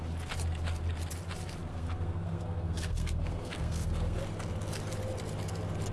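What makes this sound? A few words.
ambient rumble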